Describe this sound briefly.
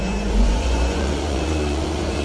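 A heavy construction machine's diesel engine running, with a backup alarm beeping at an even pace.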